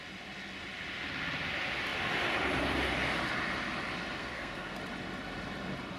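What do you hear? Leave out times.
Steady multi-toned whine of a drone's propellers.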